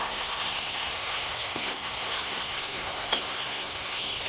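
Raw chicken pieces sizzling steadily in hot oil with browned onions in a stainless steel pan, stirred with a metal spatula that scrapes and clicks against the pan a few times.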